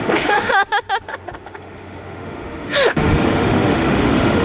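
A short burst of laughter and breathy vocal sounds, then wind buffeting the microphone with a steady low rumble for the last couple of seconds.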